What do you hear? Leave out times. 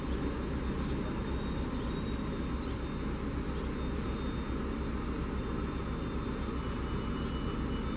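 Steady low rumble of an approaching Amtrak Keystone Service electric train.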